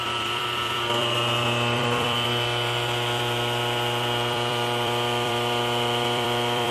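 CNC milling machine's spinning cutter machining the edge of a steel block: a steady droning hum made of several even tones, a little louder from about a second in.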